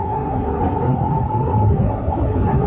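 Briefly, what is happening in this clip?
Duewag B80D light-rail car running between stops, heard from inside the car: a steady rumble of wheels on track under a high whine from the drive.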